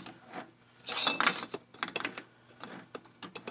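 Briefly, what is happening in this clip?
Irregular metallic clanking and clinking as an aluminium AC receiver-drier tube is pulled from a lathe's three-jaw chuck, turned end for end and clamped back in the chuck jaws.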